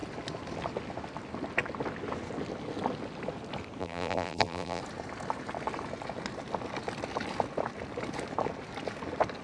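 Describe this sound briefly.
Water pouring and dripping off ladlefuls of parboiled basmati rice lifted from a pot of boiling water, with the water bubbling and the metal ladle scraping and knocking against the pot rims now and then.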